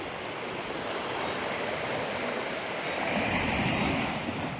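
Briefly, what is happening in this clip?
Sea waves breaking and washing over rocks.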